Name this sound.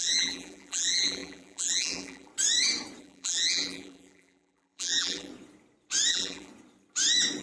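sunbird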